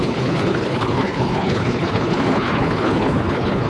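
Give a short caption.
Joris en de Draak wooden racing roller coaster train running along its track: a loud, steady rattle and rumble of the wheels and cars heard from on board.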